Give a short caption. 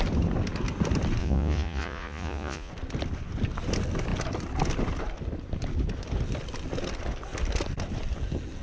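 Wind buffeting the camera microphone over the rumble and rattle of a Commencal Meta enduro mountain bike running fast down a rough forest dirt trail, with tyres crunching over roots and ground and a constant clatter of chain and frame.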